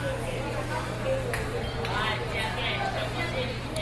Nanxing St., Yilan City - Traditional Market
Market selling fruits and vegetables, Binaural recordings, Zoom H4n+ Soundman OKM II
Yilan County, Taiwan, 5 November 2013, 09:08